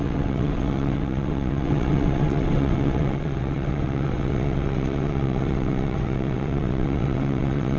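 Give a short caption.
Fiatagri 88-94's 3.9-litre turbocharged engine running steadily under load while mowing, heard from inside the cab.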